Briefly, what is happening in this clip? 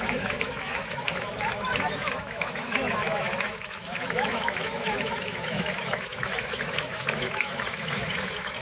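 Outdoor crowd of spectators talking, with many scattered small clicks and taps running through the murmur.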